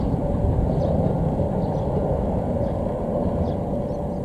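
Steady low rumble of a Kotoden 1080-series electric train approaching the station, easing slightly near the end, with a faint steady hum. Short high chirps of birds come about once a second.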